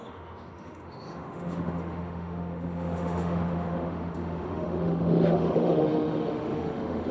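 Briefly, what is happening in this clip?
An engine passing by.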